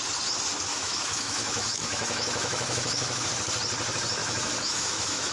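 Outdoor ambience with a small animal's short rising chirp, repeated about every two-thirds of a second, over a steady noisy background. There is a brief fast rattle about halfway through.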